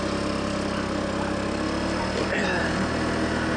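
A 150cc GY6 Chinese scooter's single-cylinder four-stroke engine running steadily as it is ridden.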